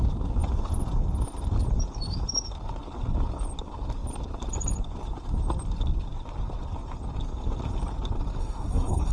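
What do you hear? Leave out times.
Mountain bike ridden over a rocky dirt trail: tyres crunching on gravel and stones with clatter from the bike, under a low rumble of wind on the microphone.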